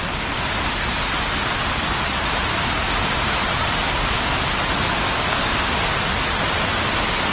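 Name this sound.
river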